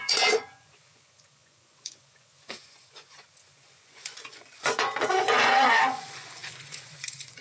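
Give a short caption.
Small handling sounds: a metal camping cup clinks as it is set down and a plastic bag rustles.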